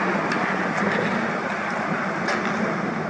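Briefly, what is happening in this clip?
Pickup truck towing a float plane on a trailer rolls past, with tyre and road noise and the trailer rattling and clicking.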